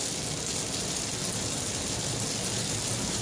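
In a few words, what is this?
frying food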